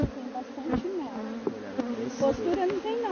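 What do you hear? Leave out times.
Many honey bees buzzing around an opened hive.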